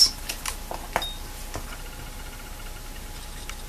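A few faint clicks and taps in the first two seconds as a small plastic glue bottle and paper pieces are handled on a tabletop.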